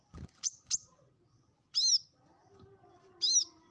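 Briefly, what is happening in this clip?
Male brown-throated sunbird calling persistently. Its sharp high chirps come first in quick clusters of two to four.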